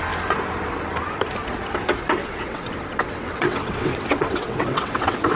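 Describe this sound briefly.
A goat biting and chewing a fresh cucumber.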